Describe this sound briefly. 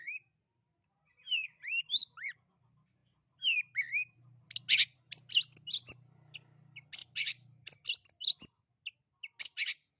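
East Java long-tailed shrike (cendet) singing in full voice.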